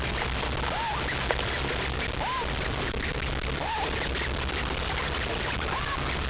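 Mallard ducklings peeping: about four thin whistled cheeps, each rising and then falling in pitch, spaced a second or two apart over a steady background hiss.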